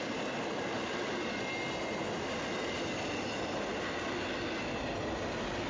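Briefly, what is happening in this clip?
Double-stack intermodal well cars rolling past at speed: a steady rumble and clatter of steel wheels on rail, with thin high squealing from the wheels.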